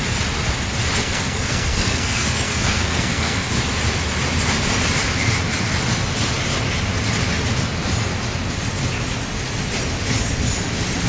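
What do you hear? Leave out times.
Freight train of high-sided open wagons passing close by, a steady loud rumble of steel wheels on the rails with continuous clatter over the joints.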